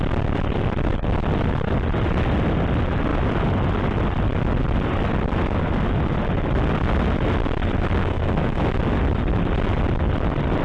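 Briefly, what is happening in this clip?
Yamaha XT660Z Ténéré's single-cylinder engine running steadily under way on a gravel track, mixed with heavy wind buffeting on the microphone.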